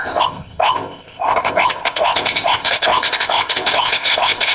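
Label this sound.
waterhen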